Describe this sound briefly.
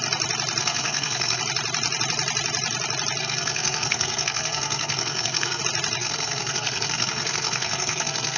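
Small model hot-air Stirling engine, fired by an esbit solid-fuel tablet, running steadily with a fast, even mechanical clatter from its flywheel and linkage.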